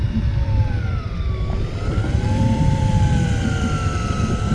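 Daiwa Tanacom 1000 electric reel motor whining as it winches line up from deep water, its pitch sagging and rising as the hooked fish pulls against it. Low wind and sea rumble underneath.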